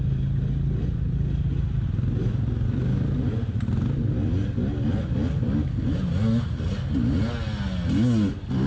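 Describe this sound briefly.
Off-road dirt bike engines running, with the nearest bike's revs rising and falling repeatedly as it is throttled through a shallow creek. Water splashes around the wheels.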